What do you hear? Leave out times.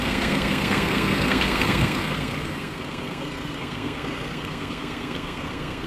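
Heavy fire-truck engine idling steadily.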